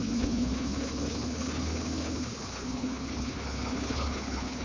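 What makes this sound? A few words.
wheel loader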